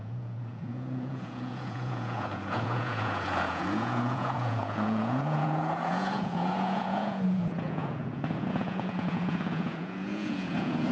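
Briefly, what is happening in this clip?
Rally car engine revving hard on a loose-surface stage, its pitch repeatedly climbing and dropping as it runs through the gears. Spray and tyre noise swell as it drives through standing water.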